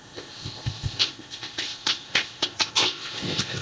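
A run of irregular clicks, taps and knocks with a few low thumps, from objects being handled and moved close to the microphone.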